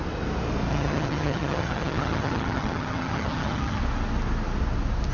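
City street ambience at night: a steady traffic rumble with a car driving by. A brief high squeak comes near the end.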